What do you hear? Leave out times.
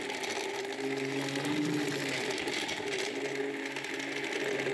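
Electric stick (immersion) blender running steadily in a pot of yogurt, milk and ice, blending lassi.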